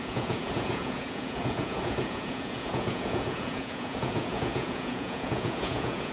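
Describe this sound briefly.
Train passing under the bridge.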